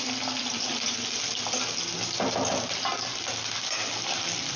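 Chopped onions sizzling in hot oil in a metal kadai as they are stirred with a spatula, with two louder strokes of the spatula, about halfway through and near the end.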